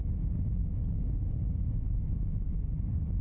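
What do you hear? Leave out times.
Steady low rumble of engine and road noise inside the cabin of a moving car.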